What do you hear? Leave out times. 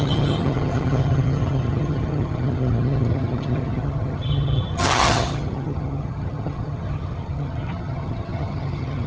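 Hyundai three-axle dump truck's diesel engine idling with a steady low hum.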